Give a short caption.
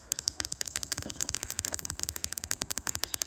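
Long fingernails tapping on a phone's touchscreen, as in typing a message.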